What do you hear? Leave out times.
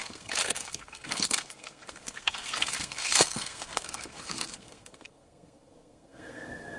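A small tree and dead brush being raked to imitate a bull elk thrashing its antlers.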